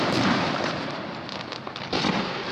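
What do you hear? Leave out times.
Starmine fireworks barrage: aerial shells bursting in rapid succession, one sharp report after another.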